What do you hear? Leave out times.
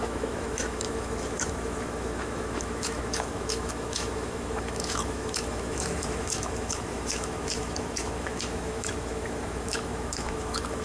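Crispy roast pig's head (lechon) being torn apart by hand and chewed.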